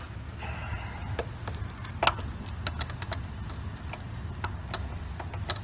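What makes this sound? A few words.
ratchet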